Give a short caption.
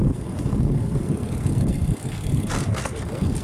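Low, fluctuating rumble of wind and rolling noise on the microphone of a moving bicycle.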